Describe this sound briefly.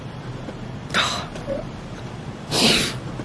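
A woman sniffing hard through her nose at a bowl of raw stinky tofu.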